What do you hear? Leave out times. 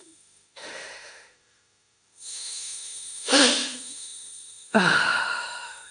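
Human voices making wordless vocal sounds.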